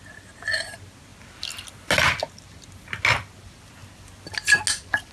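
Liquid egg white poured from a glass beaker into soap batter in a plastic jug: a few short splashes and swishes, the loudest about two seconds in, then light clinks of glass against the jug near the end.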